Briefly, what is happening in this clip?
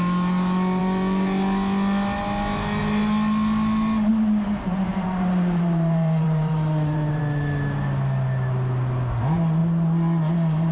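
Race car's engine heard from inside the cockpit, under hard throttle.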